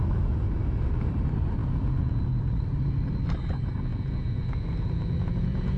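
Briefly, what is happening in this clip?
Triumph Street Triple's three-cylinder engine under way, its pitch rising and falling with throttle and gear changes through the corners, over a heavy rush of wind on the microphone.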